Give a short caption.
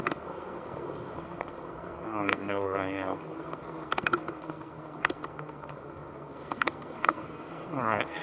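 RadMini electric fat-tire bike ridden over cracked asphalt, heard from a handlebar-mounted phone: a steady buzzing hum with clusters of rattling clicks as bumps jolt the mount.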